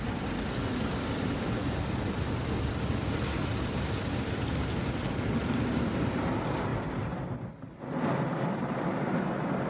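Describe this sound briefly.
Automatic car wash heard from inside the car's cabin.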